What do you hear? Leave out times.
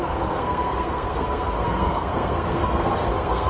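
London Underground train running, heard from inside the carriage: a steady rumble and rattle.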